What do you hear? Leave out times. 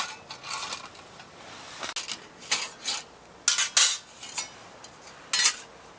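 Light metal clinks and clatters in irregular clusters.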